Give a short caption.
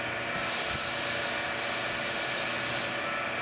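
Steady hum of the test rig's servo-hydraulic loading system running, with several fixed tones.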